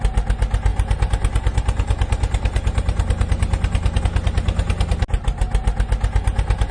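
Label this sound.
tractor engine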